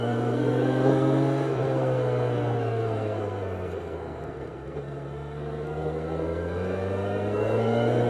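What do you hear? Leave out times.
Kawasaki 1000SX inline-four motorcycle engine heard onboard, its revs climbing under throttle and falling back several times, with three deep drops in pitch as it comes off the throttle.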